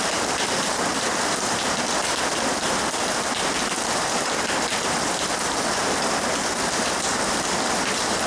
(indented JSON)
{
  "title": "Via Bossi, Pavia, Italy - Heavy rain",
  "date": "2012-10-27 21:05:00",
  "description": "Exit from the house: heavy rain in the courtyard. sounds of water on the stones, gutter, shelter. Then enter in the house again.",
  "latitude": "45.18",
  "longitude": "9.16",
  "altitude": "75",
  "timezone": "Europe/Rome"
}